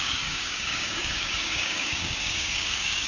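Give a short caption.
Steady loud hiss of steam escaping from the LNER A3 Pacific steam locomotive Flying Scotsman.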